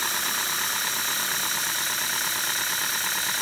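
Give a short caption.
Accucraft Peckett live-steam model locomotive running on the test bench: a continuous steam hiss with a fast, even beat from its cylinders.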